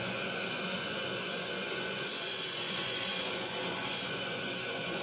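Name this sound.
grinder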